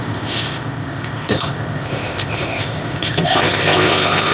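A DIMAX domestic sewing machine starts stitching about three seconds in, a fast, even clatter of the needle mechanism, as a test seam is run after the bobbin thread has been rethreaded. Before that there are a couple of sharp clicks as the cloth is set under the presser foot.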